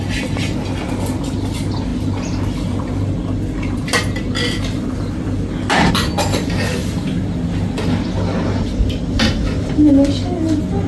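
Metal pot lid and ladle clinking against a large aluminium cooking pot on a gas stove as the pot is stirred, with one louder metallic clank about five and a half seconds in, over a steady low hum.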